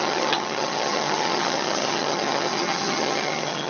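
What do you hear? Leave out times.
Okuma Multus B300 W multi-tasking turning center running a dry-run program, with no cutting: a steady mechanical whir as the milling head moves.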